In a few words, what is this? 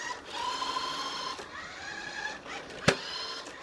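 RC car motor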